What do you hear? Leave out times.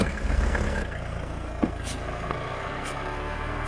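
A car engine idling.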